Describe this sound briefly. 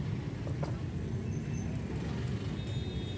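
Steady low rumble of street traffic, with a few light clinks.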